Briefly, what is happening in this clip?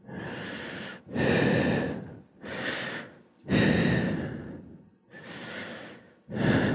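A person breathing slowly and deeply in and out, close to the microphone, about seven full breaths one after another with short pauses between them.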